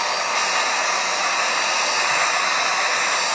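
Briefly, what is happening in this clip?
Heat gun blowing hot air in a steady rushing hiss, aimed at the edge of a tablet's cracked glass to soften the adhesive beneath it.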